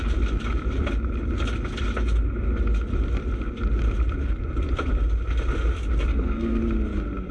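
Rally car driven hard on a dirt and gravel stage, heard from inside the cabin: engine running under load over heavy road and tyre rumble, with frequent sharp clicks of stones and bumps hitting the car. Near the end the revs dip and then climb again.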